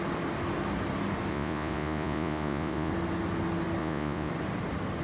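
Outdoor background ambience: a steady hum with a low droning tone that stops near the end, and faint high chirps repeating two or three times a second.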